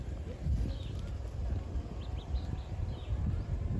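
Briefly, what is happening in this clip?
Young Asian elephant shuffling its feet on dry dirt and leaf litter, giving a few soft low thuds, with faint bird chirps in the background.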